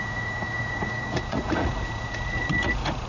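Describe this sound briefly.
Warning chime in the cabin of a 2017 Toyota Camry Hybrid: a high beep sounding five short times.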